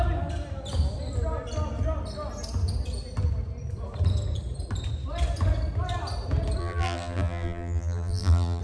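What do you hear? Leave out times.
Basketball bouncing on a hardwood gym floor during play, with voices of players and spectators, all echoing in a large gymnasium.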